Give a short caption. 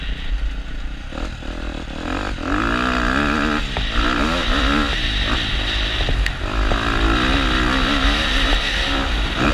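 KTM motocross bike's engine revving hard, its pitch climbing and dropping again and again with throttle and gear changes, under heavy wind buffeting on the helmet-mounted camera.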